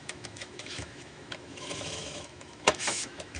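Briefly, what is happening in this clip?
Handheld Fast Fuse adhesive applicator being run across the back of a cardstock strip: a faint rasping whir in several short strokes, with a few sharp clicks between them.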